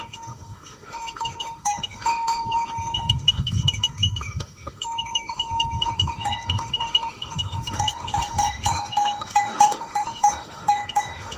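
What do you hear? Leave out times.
Metal bells hung from water buffaloes' collars clanking and ringing over and over as the herd walks, two close pitches sounding in short repeated strikes.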